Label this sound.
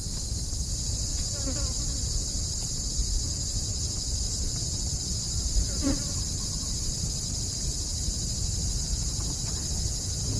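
insects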